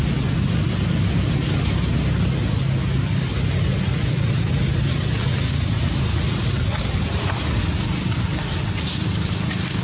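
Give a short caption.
Steady low rumble with an even hiss over it, continuous outdoor background noise.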